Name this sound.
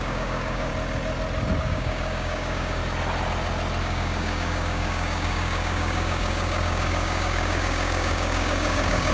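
tractor engine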